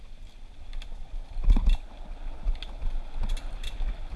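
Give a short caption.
Mountain bike riding over dirt singletrack, heard from a camera mounted on the handlebars: a steady low rumble of wind and trail vibration on the microphone, with frequent sharp knocks and rattles as the bike jolts over bumps.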